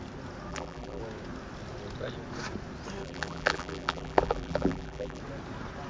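A few sharp clicks and light crackles, mostly bunched between about three and four and a half seconds in, from a baby macaque handling a twig and moving over rock and dry leaf litter. Under them runs a steady, low background rumble.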